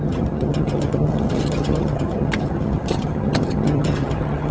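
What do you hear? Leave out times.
Newton's cradle clacking.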